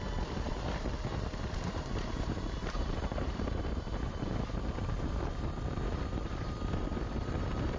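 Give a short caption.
Electric trail motorcycle accelerating flat out.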